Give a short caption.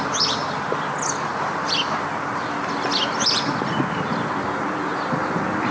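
Small birds chirping outdoors.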